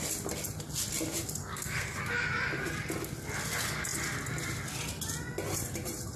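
Soaked raw rice being tipped and pushed by hand off a steel bowl into a pot of boiling stock: a dense patter of small splashes and ticks as the grains land, over a low steady hum.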